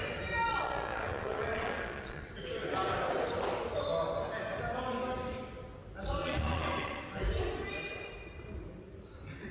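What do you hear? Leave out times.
Volleyball being played in a large gymnasium: sharp ball hits and bounces ring round the hall.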